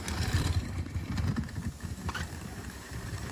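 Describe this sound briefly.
Tomica die-cast toy car's wheels rolling across a ribbed plastic surface.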